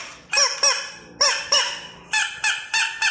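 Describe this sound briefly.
Rubber chicken toy squeezed over and over, letting out a rapid run of short honking squawks, about eleven of them, bunched in twos and threes.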